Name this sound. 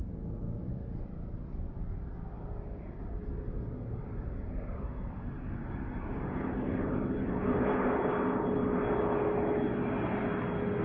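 model jet engine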